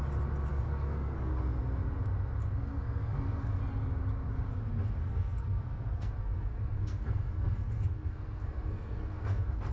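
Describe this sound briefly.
Diesel railcar engine pulling away from a station. It revs up with a rising pitch and a heavy low rumble, holds steady under power.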